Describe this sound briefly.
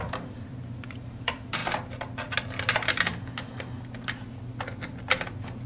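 Cassette tape being handled and loaded into a cassette deck.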